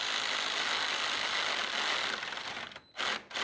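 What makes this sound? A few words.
power tool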